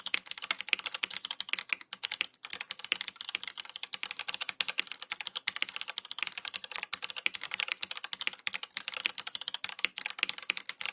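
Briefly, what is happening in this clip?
Typing on a Matrix Falcon mechanical keyboard in an aluminium case, with stock Cherry MX2A Brown tactile switches and KeyKobo Miami Dawn keycaps.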